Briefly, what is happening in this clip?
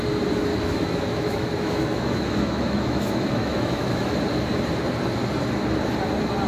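Electric locomotive standing at the platform with its equipment running: a loud, steady hum carrying a thin high whine.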